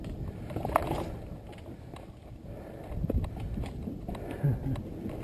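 Mountain bike rolling along a dirt trail: steady tyre and riding noise, with a few sharp knocks and rattles as the bike goes over rough ground.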